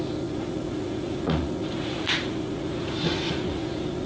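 Two sharp clicks or knocks, under a second apart, over a steady low electrical hum, with a softer knock about three seconds in, as a person moves at a podium.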